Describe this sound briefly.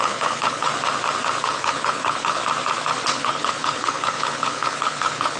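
Homemade battery-powered electric motor running.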